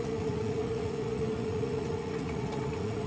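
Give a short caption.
Fendt tractor driving across a field, heard from inside the cab: a steady low rumble with a whine that drifts slightly up and down in pitch.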